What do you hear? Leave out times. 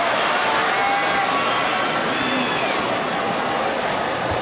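Large arena crowd noise: a steady wash of many voices.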